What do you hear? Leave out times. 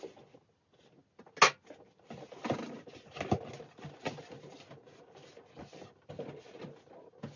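A cardboard shipping box being handled and opened: irregular scraping, rustling and knocks of the cardboard.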